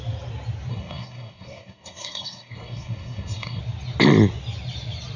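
Birds chirping faintly over a steady low hum, with one short, loud, throaty grunt-like sound about four seconds in.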